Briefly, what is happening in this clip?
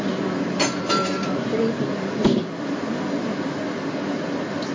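Metal clanks and knocks of a wok, its glass lid and cooking utensils being handled at the stove, a dozen or so sharp ones scattered through, over a steady kitchen hum.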